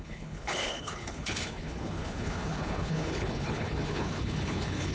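Steady low engine hum with a hiss over it, broken by two sharp clinks, one a little under a second in and one about one and a half seconds in.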